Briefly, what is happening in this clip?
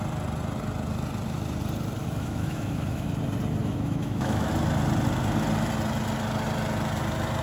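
Zero-turn riding mower and a tow-behind leaf vacuum's engine and blower running together steadily while the vacuum draws leaves up through its hose.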